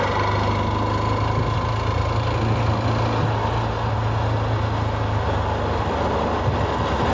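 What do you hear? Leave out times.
A two-wheeler's small engine runs steadily under way, with wind and road noise over it.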